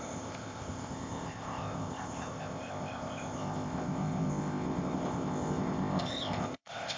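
A motor vehicle's engine hum that grows louder over several seconds, then drops out abruptly for a moment about six and a half seconds in. Short high bird chirps sound just before and just after the dropout.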